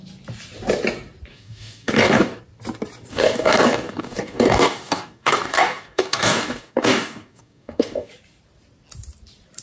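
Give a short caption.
Hands rummaging through a box of small items.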